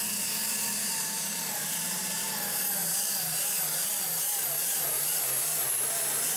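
International Harvester light limited super stock pulling tractor's turbocharged diesel engine running flat out under load, dragging the weight sled. Its note wavers up and down through the middle, with a high whine above it.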